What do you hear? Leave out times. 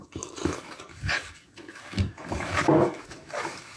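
Cardboard book mailer being torn open along its tear strip and the lid folded back: irregular crackling and scraping of cardboard.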